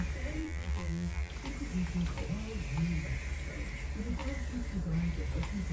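Indistinct voice talking quietly in the background, over a steady low hum.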